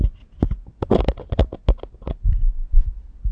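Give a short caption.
Metal ear pick tapping and scratching directly on the X/Y microphone capsules of a Zoom H1 handheld recorder, close and crisp.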